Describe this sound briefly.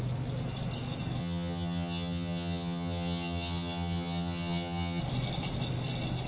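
Small liquid-circulation pump running with a steady low hum while water flows and trickles through plastic tubing into a glass beaker.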